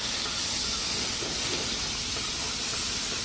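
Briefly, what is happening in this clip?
Shrimp and octopus pieces sizzling steadily in hot oil in a frying pan as it flames up during a flambé, while a metal spoon stirs them, clinking against the pan several times.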